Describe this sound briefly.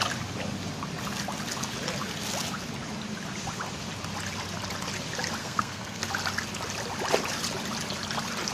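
A dense crowd of red fish churning the pond surface: steady splashing and sloshing water with many small plops.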